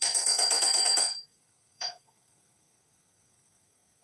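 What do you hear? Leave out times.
A metal spoon held in an African grey parrot's beak clinking against a sink basin: single ringing clinks.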